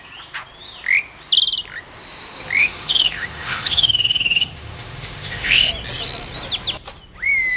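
Several kinds of cage birds in a large colony aviary calling over one another: short chirps, quick trills and whistles, with a drawn-out whistle near the end.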